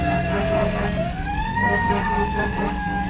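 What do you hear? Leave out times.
Fire engine sirens heard from inside the cab over the diesel engine and road noise. A slowly falling wail comes first.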